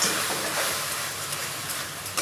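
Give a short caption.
Onion masala sizzling and hissing in hot oil in a metal kadhai as freshly added water mixed with chilli and turmeric cooks off, while a metal spatula stirs and scrapes the pan.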